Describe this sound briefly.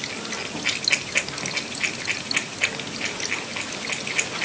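A cat lapping water from a bucket: quick, regular laps in several bouts, with short pauses between them.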